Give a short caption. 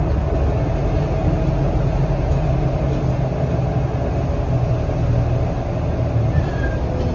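Scania L94UB city bus heard from inside its saloon while driving.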